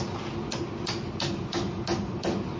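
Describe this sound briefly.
A tool striking brick during bricklaying.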